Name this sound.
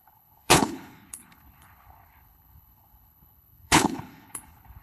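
rifle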